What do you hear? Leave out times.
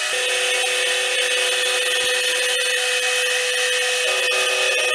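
Milling machine's end mill cutting along the edge of a metal plate held in a vise.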